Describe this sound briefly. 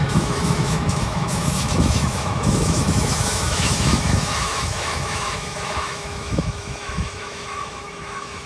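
Südostbahn Stadler FLIRT electric multiple unit passing close by and running away.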